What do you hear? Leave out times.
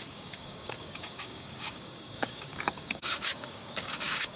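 Steady high-pitched insect chorus, several unbroken tones held throughout.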